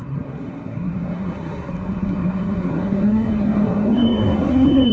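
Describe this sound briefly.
Engine running.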